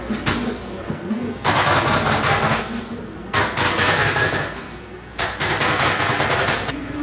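Metal spatulas rapidly chopping ice cream on the frozen steel plate of a rolled ice cream counter: three runs of fast metallic clacking with short pauses between them.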